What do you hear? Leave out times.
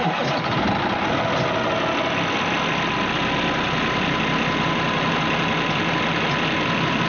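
Motorhome's rear diesel engine idling steadily in the open engine bay, cold, with a steady whine over the running.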